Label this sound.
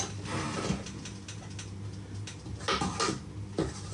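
dishes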